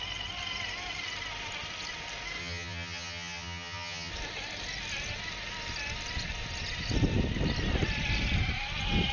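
Traxxas TRX-4 trail crawler on a Deep Terrain Traxx track set, running with a steady whine from its electric motor and drivetrain. A louder low rumble comes in about three-quarters of the way through and lasts about two seconds.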